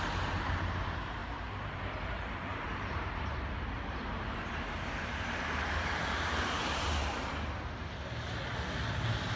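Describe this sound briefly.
City road traffic: cars, taxis and buses running past with steady engine rumble and tyre noise, swelling several times as vehicles go by close.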